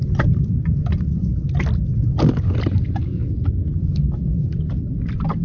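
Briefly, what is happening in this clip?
Sounds of a kayak on the water: a low rumble of water and wind with scattered sharp knocks and clicks.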